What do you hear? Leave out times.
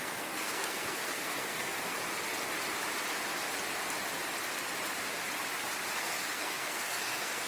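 Muddy floodwater rushing and churning, a loud steady noise of running water.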